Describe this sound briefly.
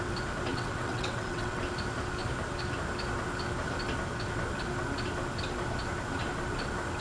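Fasco Vanity Fair ceiling fan running at medium speed.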